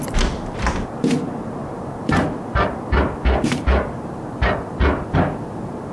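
A door lock and handle being worked by hand: a faint run of irregular sharp clicks and knocks, bunched closely together from about one and a half seconds in.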